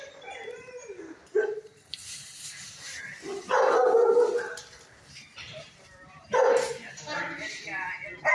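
A dog barking in repeated bouts, about five in all, spaced a second or two apart, with one longer bout about three and a half seconds in.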